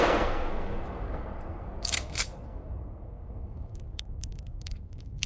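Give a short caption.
A single loud gunshot that dies away in a long echoing tail.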